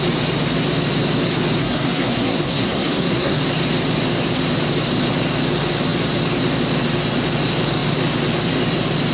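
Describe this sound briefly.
TIG welding arc.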